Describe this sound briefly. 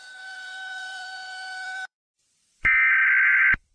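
Emergency Alert System tones for a civil danger warning.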